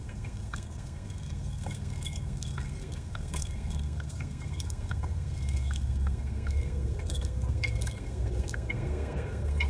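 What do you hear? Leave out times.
Scattered light metallic clicks and ticks from a socket ratchet worked on a nut silver-soldered onto a broken bolt, to back the bolt out of the gearcase. A steady low hum runs underneath.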